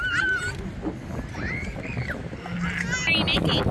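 Young children's high-pitched voices calling out in short, wavering and rising-falling cries, over a low, steady outdoor rumble.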